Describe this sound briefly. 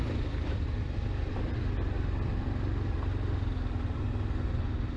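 AKT RX1 adventure motorcycle's engine running steadily while riding off-road on a dirt and rock trail.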